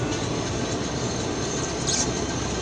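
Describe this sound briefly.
Cabin road noise of a car cruising at about 90 km/h on a wet highway, picked up by the dashcam: a steady low rumble with tyre hiss.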